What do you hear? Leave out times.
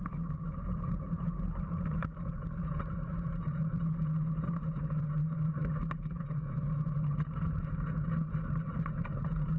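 Small electric Power Racing Series car running at speed, heard from a camera mounted on it: a steady low drone from its motor and drivetrain with road and wind noise, the pitch wavering slightly through the laps.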